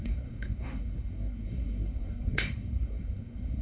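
Metal tweezer tips clicking and tapping against the plastic midframe and speaker module of an opened smartphone: a few faint clicks in the first second, then a sharper click about two and a half seconds in, over a low handling rumble.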